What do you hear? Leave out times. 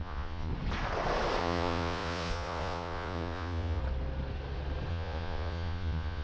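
Jeep Wrangler driving a dirt trail, with a steady rumble of tyres on gravel and engine, and wind on the exterior microphone.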